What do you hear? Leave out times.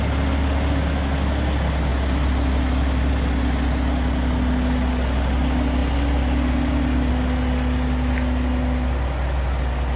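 Heavy diesel engine running steadily at a low drone.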